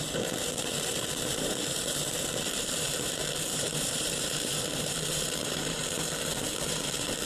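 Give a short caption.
Gasless flux-core MIG welding arc burning on steel plate, a steady, dense crackling with many small pops. The wire is on electrode-positive polarity, the wrong setting for flux core, which makes the arc spit and throw heavy spatter.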